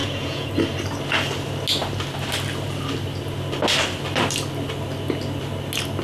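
A person eating roast potatoes: a scattering of short, sharp wet clicks and taps, the loudest about three and a half seconds in, over a faint low steady hum.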